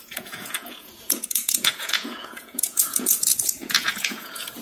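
Glass mancala stones clicking and clinking as they are dropped one by one into the pits of a wooden board and knock against each other, in three quick runs of clicks.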